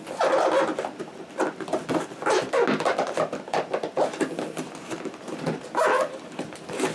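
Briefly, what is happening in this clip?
Black plastic wrapping crinkling and rustling steadily as it is pulled and torn off a cardboard box.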